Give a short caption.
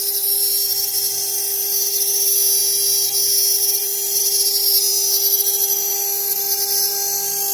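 High-speed CNC spindle running with a steady whine while a small end mill cuts a carbon fiber plate under a stream of water coolant.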